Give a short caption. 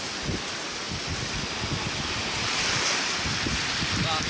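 Small sea waves breaking and washing up a sandy shore.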